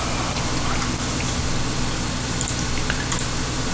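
A handful of faint, scattered clicks from a computer mouse and keyboard being worked, over a low steady hum.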